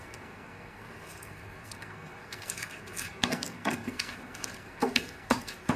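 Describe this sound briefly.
Stone pestle (ulekan) knocking and scraping in a stone mortar (cobek) as it mixes whole green chillies and basil for sambal. It comes in two bursts of irregular clicks and knocks.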